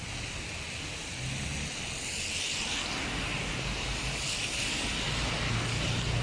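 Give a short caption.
Steady hiss of rain and water on a flooded street, with a low rumble underneath.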